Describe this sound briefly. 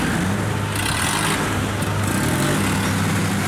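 Engines of tracked rice-field machines, a small tracked rice hauler and a combine harvester, running steadily as they crawl through deep mud; the engine note shifts up and down a few times with the load.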